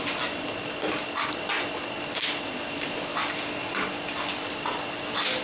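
A metal utensil stirring soft dough into flour on a wooden table: irregular light clicks and taps, about two or three a second, over a faint steady hum.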